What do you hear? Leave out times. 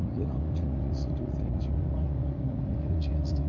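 BMW E39 wagon's swapped-in 4.6-litre V8, breathing through headers and an open straight pipe, pulling hard at around 4,000 rpm as the car accelerates at highway speed, heard from inside the cabin. The engine note climbs slowly as the revs rise.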